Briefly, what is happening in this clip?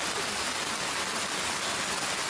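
Steady rain sound, an even hiss of rainfall with scattered faint drop ticks.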